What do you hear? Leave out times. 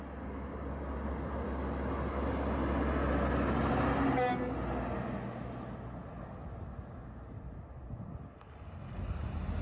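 Heavy diesel dump trucks passing with a low engine rumble, and air horns blown in short blasts.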